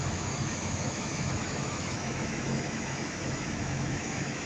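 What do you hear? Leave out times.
A boat's engine running steadily with a low hum, under the constant rush of wind and water.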